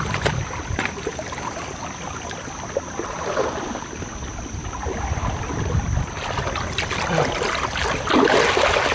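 Pond water running and trickling down a freshly dug trench cut through a beaver dam. Near the end a shovel splashes and scrapes in the muddy flowing water, the loudest part of the sound.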